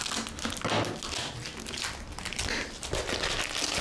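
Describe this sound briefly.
Clear plastic wrapping and tape on a parcel crinkling and tearing as it is pulled open by hand, in a steady run of irregular crackles.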